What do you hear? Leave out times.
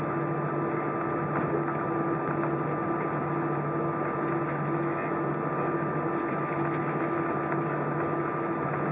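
Airbus A320 jet engines at taxi power heard inside the passenger cabin: a steady hum with several constant tones over an even rush of air.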